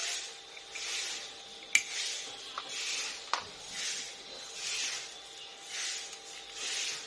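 Plastic lightsaber hilt parts being handled and fitted together, with a few sharp clicks and rubbing, the loudest click about one and a half seconds in. Under it runs a soft hiss that swells about once a second.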